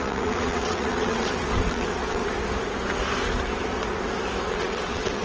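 Steady buzzing of a honeybee colony around an opened hive.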